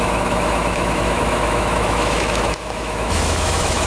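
Mobile crane's diesel engine running steadily. The sound drops briefly just under three seconds in, then comes back with a louder low hum.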